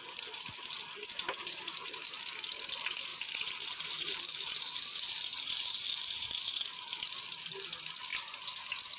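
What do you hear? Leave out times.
Oil sizzling in a pan as stuffed bitter gourds (karela) fry to brown, a steady hiss.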